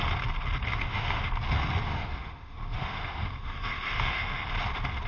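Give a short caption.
Yamaha XT660Z Ténéré's single-cylinder engine running as the bike is ridden along a gravel road, with wind rushing over the microphone and a steady low rumble.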